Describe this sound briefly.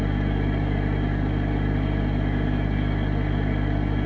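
Aquarium pump humming steadily, a low, even drone that does not change.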